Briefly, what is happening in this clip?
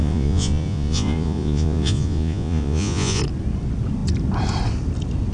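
A person slurping broth from a bowl of raw shellfish and chewing.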